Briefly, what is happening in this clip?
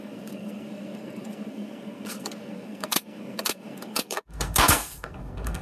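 Pneumatic stapler firing 5/8-inch staples into a wooden frame's glued half-lap corners.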